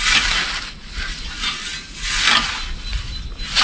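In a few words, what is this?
scythe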